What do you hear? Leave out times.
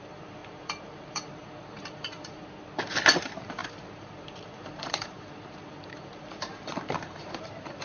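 Small tools and packaged items being handled in a cardboard box.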